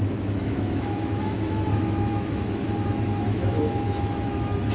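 Steady low machine hum.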